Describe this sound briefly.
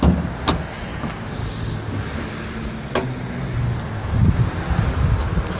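The front boot lid of a Porsche Boxster being shut.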